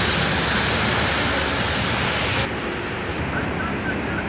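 Heavy rain pouring down, a dense steady hiss. About two and a half seconds in it drops suddenly to a softer, duller rain sound.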